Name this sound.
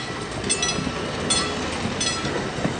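train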